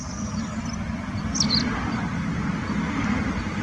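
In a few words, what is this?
bird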